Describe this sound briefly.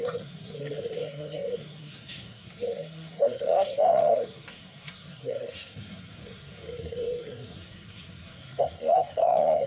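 Spotted dove (tekukur) cooing in repeated phrases of several low, soft notes, one phrase after another with short gaps.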